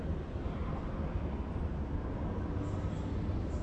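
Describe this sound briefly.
Steady low rumble and running noise of an airport people-mover train in motion, heard from inside the car.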